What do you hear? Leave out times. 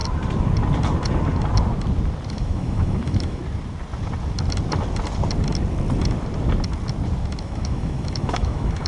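Mountain bike descending a dirt forest trail, heard from a camera on the bike or rider: a steady rush of wind on the microphone and tyres rolling over dirt and leaves, with scattered sharp clicks and rattles from the bike over bumps.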